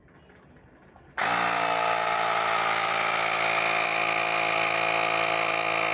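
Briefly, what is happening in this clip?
Small portable electric pump of a modified moka-pot espresso rig running with a steady whine, forcing water through the coffee basket.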